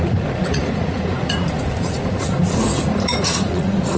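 A metal fork and spoon clinking and scraping against a ceramic bowl in short, scattered taps. A little past halfway, one loud clink rings on briefly.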